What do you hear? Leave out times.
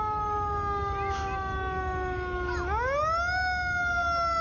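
Fire engine siren.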